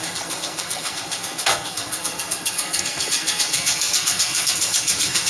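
Air compressor of a 1909 ex-MBTA Type 3 electric snowplow car chugging at about six beats a second, growing louder about halfway through. One sharp click sounds about 1.5 seconds in.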